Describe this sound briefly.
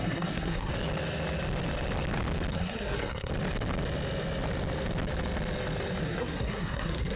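Motorcycle engine running while riding at a steady pace, its pitch drifting slightly up and down over a heavy low rumble.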